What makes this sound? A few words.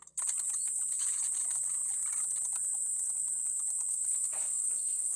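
insect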